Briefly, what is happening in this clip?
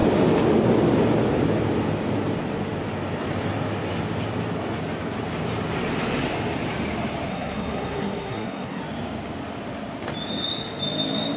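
City street traffic noise heard from a moving rider.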